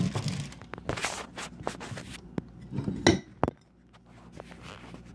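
Kitchen clatter: a quick series of sharp clicks, clinks and knocks from objects being handled, which stops about four seconds in, leaving only a faint low hum.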